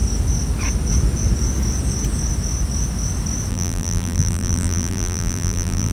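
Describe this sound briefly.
Crickets chirring in a steady, high, finely pulsed trill over a low rumble.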